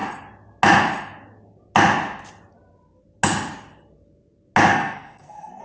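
Meat cleaver chopping pork ribs on a thick wooden chopping board: five heavy chops about a second apart, each dying away over a fraction of a second.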